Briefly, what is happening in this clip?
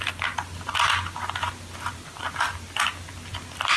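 2x2 Rubik's cube being turned by hand: its plastic layers clicking and clacking in short, irregular bursts.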